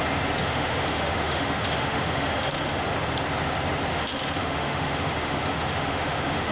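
Metal climbing gear clinking and jingling: a couple of single clinks, then a cluster of jingles with a short high ringing note near the end. A steady engine idles underneath.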